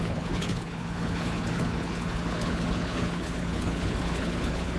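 Minibus driving on the open road, heard from inside the cabin: a steady engine drone with a constant low hum, under an even hiss of tyre and road noise and a few faint rattles.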